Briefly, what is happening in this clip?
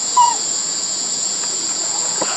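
Steady, high-pitched drone of forest insects.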